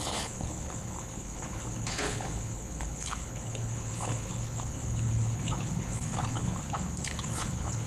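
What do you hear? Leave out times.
A person chewing a big mouthful of butter naan dipped in paneer masala gravy, with many small mouth clicks and smacks.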